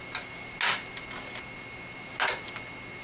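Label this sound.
I/O shield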